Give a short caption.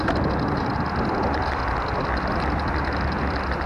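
Riding noise from a Trek Dual Sport 4 hybrid bicycle on the road: steady wind rumble on the microphone with tyre noise, and scattered rattles and clicks from the bike.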